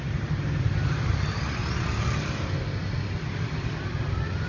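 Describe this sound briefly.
Steady low rumble of street traffic.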